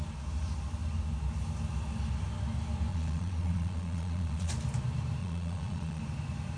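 Low, steady rumble of two locomotives hauling a small freight train slowly across a viaduct, with a brief click about four and a half seconds in.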